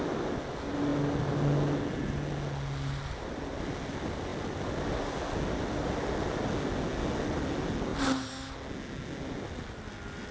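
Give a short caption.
Wind rushing over the onboard camera's microphone on an electric RC aerobatic plane in flight, with the brushless motor and propeller's drone coming and going as the throttle changes.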